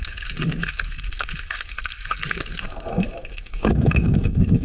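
Underwater sound of a night spearfishing shot: a steady crackle of sharp clicks, then a speargun firing with a sharp knock near the end, followed by about a second of low rumbling water movement as the spear strikes the yellowfin seabream.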